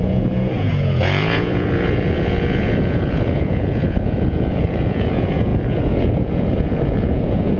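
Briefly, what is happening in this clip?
Quad ATV engine revving in the distance.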